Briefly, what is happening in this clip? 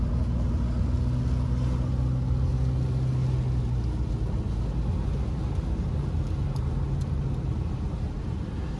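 Car driving on a wet road, heard from inside the cabin: a steady low road and tyre rumble.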